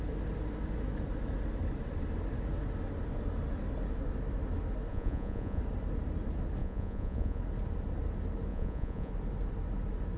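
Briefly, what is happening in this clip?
Car driving along a city street: a steady low rumble of engine and tyre noise.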